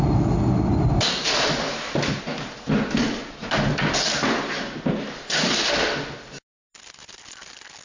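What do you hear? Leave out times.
Steady low road rumble inside a moving car's cabin.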